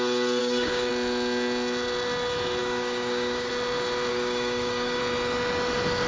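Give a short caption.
Turnigy L2210-1400 brushless electric motor spinning an Airscrew 6x4 propeller on a Dynam Hawk Sky RC plane, heard up close from the plane's onboard camera.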